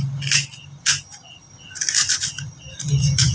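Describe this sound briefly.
Kitchen knife cutting through a raw red onion held in the hand: a string of short crisp cuts, some single and some in quick runs.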